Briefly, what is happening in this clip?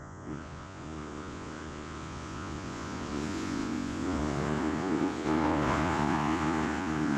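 Traffic of motorcycles and cars accelerating along a wide avenue, growing louder as a pack of engines approaches and passes, with several engine notes rising and falling in pitch.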